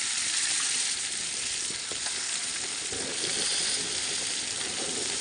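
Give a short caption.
Oil crackling with a few pops in a pan.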